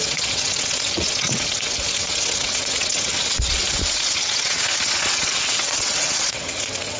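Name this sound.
frying onions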